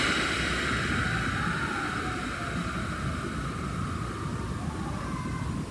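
A faint, slow exhale that fades gradually over about six seconds: the long out-breath of a diaphragmatic breathing drill, the exhale held to twice the length of the four-second inhale.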